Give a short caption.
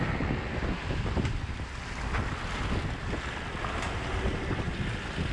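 Strong wind buffeting the microphone on a fishing boat in rough open sea, with choppy waves splashing around it.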